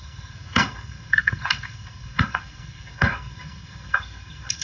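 A machete chopping thin green stalks on a block: three sharp chops, about a second in, in the middle, and just after, with lighter knocks and taps of the blade in between.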